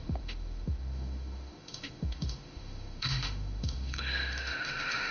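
Scattered clicks of a computer keyboard and mouse, a handful of separate taps over a low steady hum.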